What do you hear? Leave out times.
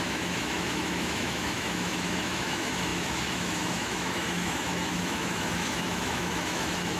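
Corn mill running while grinding corn: a loud, steady mechanical drone with a constant low hum that does not change.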